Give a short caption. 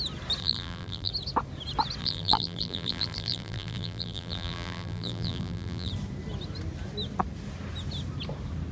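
Baby chicks peeping.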